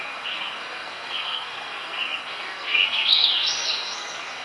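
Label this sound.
bird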